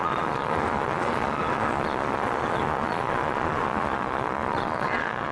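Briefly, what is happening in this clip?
Crows cawing.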